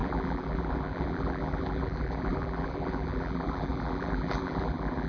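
Long Island Rail Road train moving slowly along the station platform: a steady low rumble with a hiss over it.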